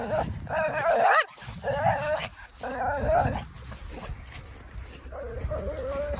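Small Pekingese–Chihuahua mix dog giving drawn-out, wavering growly whines, four in quick succession and then a longer one near the end. These are play-soliciting noises aimed at another dog.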